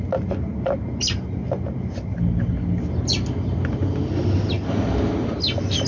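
Light clicks and taps from handling a small relay board and its wires against a plastic panel, two sharper clicks about half a second in. Short bird chirps come and go in the background.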